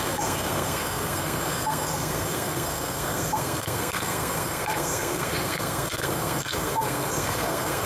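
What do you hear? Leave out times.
Outdoor forest ambience.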